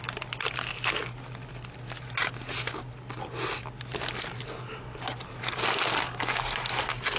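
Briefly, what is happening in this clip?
Close-miked eating.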